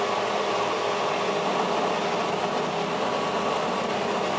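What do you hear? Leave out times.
Interior sound of a 2002 Blue Bird CS transit bus under way: its Cummins ISL9 inline-six turbodiesel and Allison B400R automatic transmission running, with steady whining tones over road and body noise, rising and easing gently with the bus's speed.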